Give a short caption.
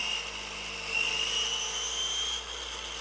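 Twin 2200kv brushless RC motors driving a Tesla turbine's aluminium disc runner through reduction gears. They first jerk in several short stuttering bursts, which is startup cogging.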